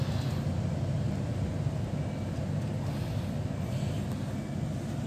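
Steady low rumble of a city bus in motion, heard from inside the cabin: engine and road noise with a fainter hiss above it.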